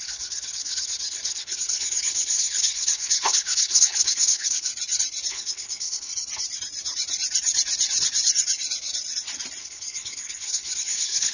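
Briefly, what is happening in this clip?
Kai Shun chef knife blade being stroked back and forth on a wet Kai 300/1000-grit combination whetstone: a dense, rapid grinding scrape.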